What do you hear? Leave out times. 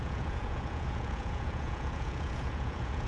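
Semi-truck diesel engines idling, a steady low rumble with a faint steady whine over it.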